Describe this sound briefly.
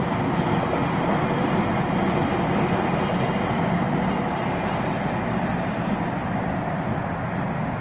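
A SEPTA Silverliner electric commuter train running past on the rails, a steady noise of wheels on track that slowly fades as the train moves away.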